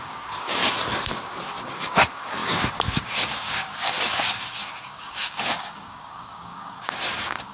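Handling noise of a clip-on lavalier microphone being unclipped and turned over in the hand: close, scratchy rustling and scraping with a sharp click about two and a half seconds in, a few more scrapes near the end.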